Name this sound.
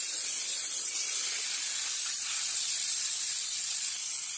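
steam cleaner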